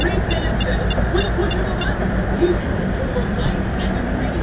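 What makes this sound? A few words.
EMF meter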